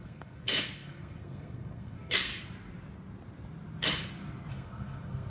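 A 165 lb (75 kg) bumper-plate barbell touching down on a rubber gym floor four times, about every second and a half, once for each sumo deadlift rep.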